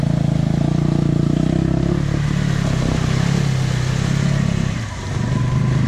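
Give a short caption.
ATV engine running hard under heavy throttle as the four-wheeler pushes through deep mud and water, its revs rising and falling.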